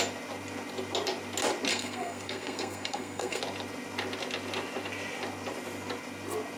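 Metal clicks and clinks of a chuck key turning in a metal lathe's chuck as a small steel ring is clamped in the jaws, with one sharper knock about one and a half seconds in. A steady low hum, pulsing slightly, runs underneath.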